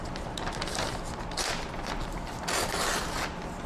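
Sheets of paper rustling as they are handled and sorted, with a sharp crinkle about one and a half seconds in and a longer rustle near three seconds.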